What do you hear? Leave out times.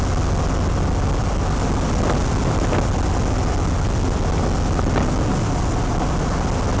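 Motorboat underway through rough water: a steady engine drone mixed with rushing water and a heavy low rumble of wind on the microphone.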